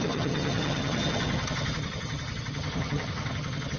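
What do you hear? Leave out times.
Vehicle engines idling under a steady hiss of noise.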